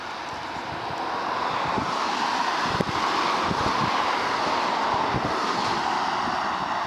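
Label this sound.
jet airliner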